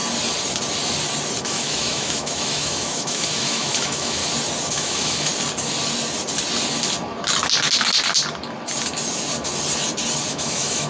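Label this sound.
spray can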